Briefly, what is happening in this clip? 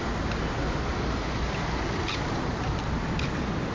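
Steady city traffic noise with wind rumbling on the microphone.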